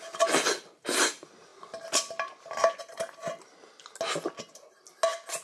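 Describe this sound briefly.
Eating sounds over a bowl of seaweed soup: a spoon clinking and scraping against the bowl.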